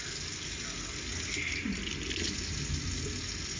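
Kitchen sink faucet coming on suddenly and running steadily, its stream splashing over a wet Shih Tzu puppy and into the sink: the final rinse of the puppy's bath.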